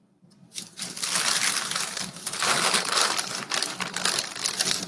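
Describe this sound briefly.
Wax-paper wrappers of 1989 Bowman baseball card packs crinkling as they are handled and crumpled.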